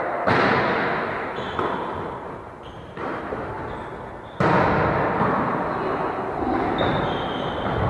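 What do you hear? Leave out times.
Volleyball in play in a sports hall.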